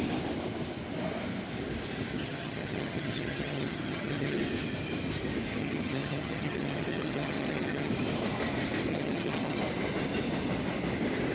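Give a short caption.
Freight cars (autoracks, tank cars, covered hoppers and boxcars) rolling past close by.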